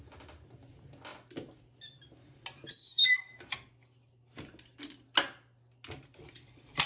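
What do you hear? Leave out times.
Sheet metal being rolled into a muffler tube on a hand-cranked slip roll: irregular clicks, knocks and metallic clinks as the curled sheet shifts and rattles against the rollers.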